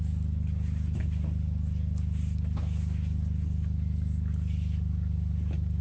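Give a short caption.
A steady low hum throughout, with bare-bodied thuds of a dancer landing on and moving across a plywood stage floor.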